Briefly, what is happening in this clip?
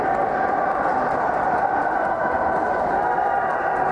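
Crowd of spectators shouting and cheering, many voices overlapping in a steady din inside an indoor pool hall.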